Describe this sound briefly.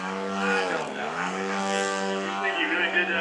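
The propeller and gasoline engine of a large radio-controlled Pitts Model 12 scale biplane, a DA-100 engine of about 10 horsepower, running in flight. It holds a steady drone that sags in pitch and climbs back several times as the throttle is eased and reopened through aerobatic manoeuvres.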